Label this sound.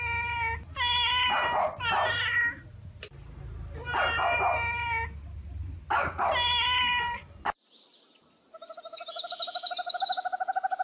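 cat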